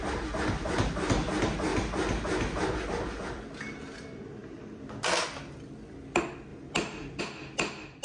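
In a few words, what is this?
forging hammer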